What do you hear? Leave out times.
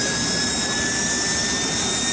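Kawasaki T-4 jets' turbofan engines running with a steady high whine.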